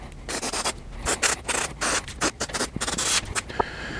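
Quick, irregular rubbing strokes, about three a second, of grease being worked over a truck door's metal window regulator track.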